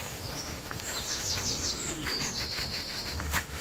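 A small songbird singing: short high chirps and two quick trills of rapidly repeated notes. A couple of light clicks near the end.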